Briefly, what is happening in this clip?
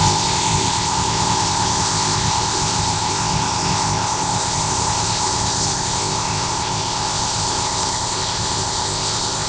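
Gravity-feed spray gun hissing with compressed air as it lays on a first coat of paint at low air pressure.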